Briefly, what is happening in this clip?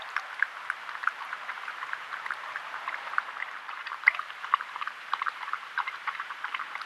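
Coyote lapping water from a bowl.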